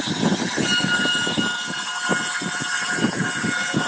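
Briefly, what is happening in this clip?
CNC router spindle whining at a steady high pitch while its carving bit cuts into a wooden panel, with an uneven rasping of the cutter through the wood underneath.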